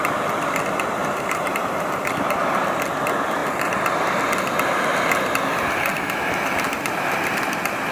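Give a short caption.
Multi-cylinder model Stirling engine running steadily, with a fast, even mechanical rattle from its moving parts and the whir of its spinning propeller.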